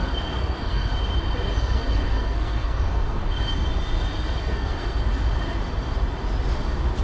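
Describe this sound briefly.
Tram's steady low rumble.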